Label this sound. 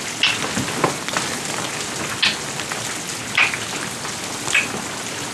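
kiss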